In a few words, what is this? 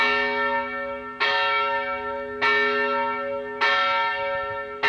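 church bell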